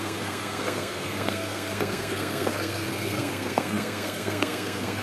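Small shallow mountain stream running over rocks: a steady rush of water with scattered small gurgles and clicks, over a steady low hum.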